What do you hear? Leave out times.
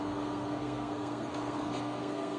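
Potato strips deep-frying in hot oil, a steady sizzle, over a steady hum.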